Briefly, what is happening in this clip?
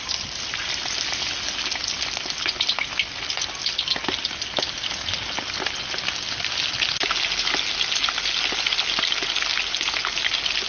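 Breadcrumb-coated frog pieces deep-frying in hot oil: a dense sizzle with crackling pops.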